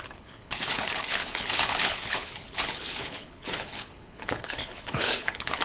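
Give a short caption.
Plastic packaging crinkling as it is handled, with scattered small clicks and rustles.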